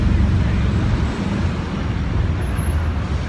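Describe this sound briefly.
City street traffic: vehicles running steadily.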